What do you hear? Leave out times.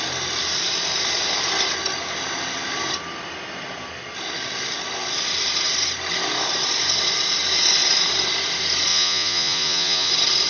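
Wood lathe spinning a red oak blank while a turning tool cuts it.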